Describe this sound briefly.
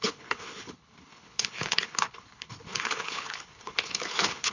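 A cardboard box being opened by hand: packing tape tearing, cardboard flaps rustling and scraping in irregular bursts with sharp clicks.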